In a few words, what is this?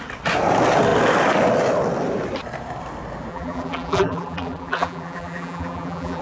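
skateboard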